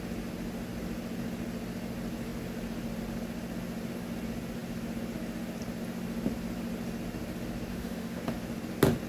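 Steady low room hum with faint sounds of a person eating rice noodles with chopsticks, a few soft ticks and mouth noises, and one sharp click near the end.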